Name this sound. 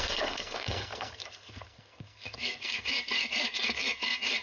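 hand saw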